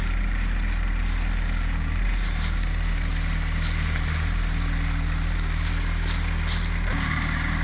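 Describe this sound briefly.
Engine of a green John Deere Gator–type utility vehicle running steadily under load as it drags a log uphill on a tow strap.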